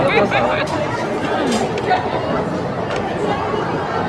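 Several people talking at once: steady indoor chatter of voices.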